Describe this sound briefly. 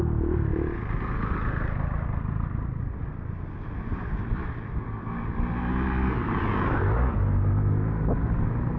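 Trail motorcycle engine running, its revs rising and falling.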